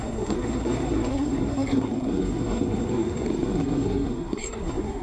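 Small 5 hp, 126cc single-cylinder go-kart engine running as the kart is driven. Its low hum drops out about four seconds in.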